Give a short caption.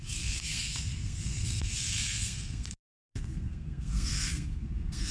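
A long-handled twig broom sweeping sandy dirt and dry leaves.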